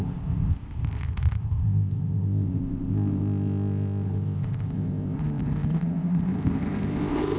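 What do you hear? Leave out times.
Honda S2000's F20C inline-four, breathing through a J's Racing 60RS exhaust and test pipe, accelerating hard as heard from the open cockpit.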